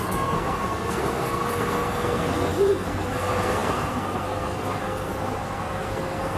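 A DLR B07 stock light-rail car running at speed, heard from inside. Steady rumble from the wheels and track under a motor whine that rises slightly in pitch, with one brief louder sound a little past two seconds in.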